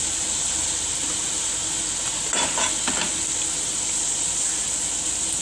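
Cooking oil sizzling steadily in a frying pan. A sharp clink comes about two seconds in, followed by two lighter clinks.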